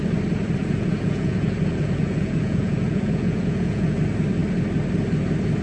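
Steady low rumble of an idling vehicle engine and its heater, heard from inside the car's cabin.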